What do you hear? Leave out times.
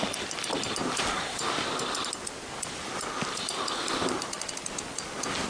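Fishing reel clicking in quick runs of even ticks while a big fish is played on the line, with a few dull knocks between the runs.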